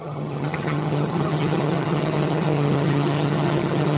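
Steady low hum and hiss of the chamber's background noise, growing slowly louder, with a few faint clicks.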